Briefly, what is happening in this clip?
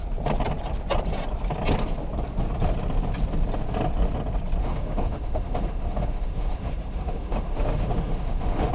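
VW T3 Syncro van driving over a rough gravel track, heard from inside the cab: a steady low engine and drivetrain rumble with repeated knocks and rattles from the bumpy surface.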